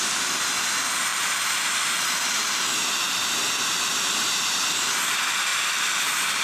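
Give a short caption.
Hand-held air-powered spot blaster hissing as it blasts abrasive onto the steel inner fender, stripping temporary rattle-can primer to get the metal clean. Three blasts, each starting and cutting off sharply.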